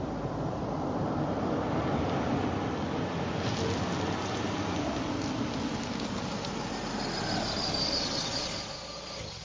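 A car rolling slowly in over a gravel drive and pulling up: steady engine and tyre noise, fading away near the end.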